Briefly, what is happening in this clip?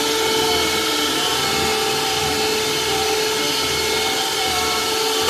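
Electric hand mixer running steadily, its beaters whipping eggs and sugar into a thick batter in a bowl.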